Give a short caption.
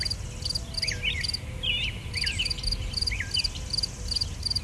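Insects chirring in a steady, finely pulsing rhythm, with many short chirping calls over it and a low rumble underneath.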